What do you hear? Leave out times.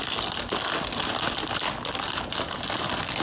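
Plastic zip-lock bags crinkling as hands rummage through them and open one, a continuous run of irregular crackles.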